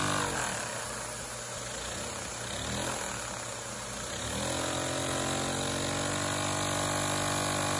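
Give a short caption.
One-cylinder LEGO butterfly vacuum engine running fast.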